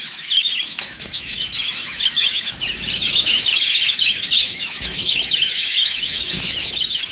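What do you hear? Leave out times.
A flock of budgerigars chirping and chattering continuously, many birds calling at once.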